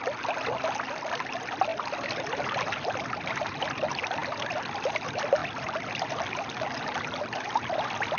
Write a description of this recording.
During low tide, crossing a "baïne" river. The "baïne" (said in french like baheen) is a geographical phenomenon unique to the Aquitaine coast of France. It takes the form of a small pool of water, parallel to the beach, directly connected to the sea. When the tide is receding, they cause a very strong current out to sea, the ground is quicksand. It's strongly dangerous. I crossed it because of residents said me I could because of the hour (very low tide), but I wouldn't do it alone.